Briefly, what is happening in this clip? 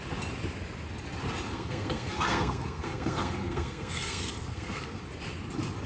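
Freight train of covered hopper wagons rolling slowly past.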